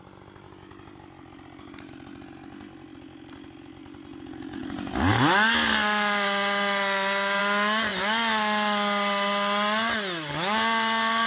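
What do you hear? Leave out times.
Husqvarna 560XP two-stroke chainsaw dropping to idle.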